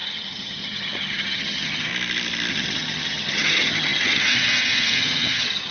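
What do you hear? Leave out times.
Radio-controlled float plane's engine running at low throttle as the model slides across snow on its floats, its pitch rising and falling several times with throttle blips.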